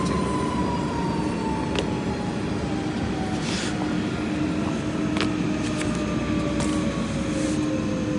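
Steady machine hum from a vibrating knife cutting machine, with a faint whine that falls slowly in pitch like a motor running down, and a few light clicks.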